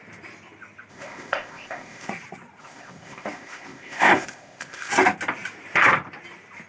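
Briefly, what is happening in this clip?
Wooden handloom being woven on: light clicks and rattles of the loom's parts, with a few louder wooden knocks as the beater packs the weft.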